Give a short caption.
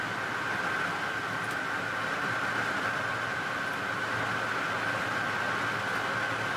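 Polytek CBL 1000 plastic bag-making and film-welding machine running in production: a steady mechanical din with a constant high whine.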